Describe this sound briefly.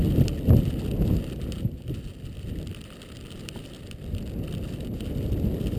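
Wind buffeting the microphone of a camera carried by a downhill skier: a low, rough rumble that swells and fades unevenly.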